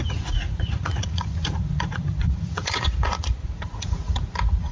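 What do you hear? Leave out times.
Scattered small metal clicks and taps as an outboard carburetor and its cast intake manifold are handled and lined up by hand.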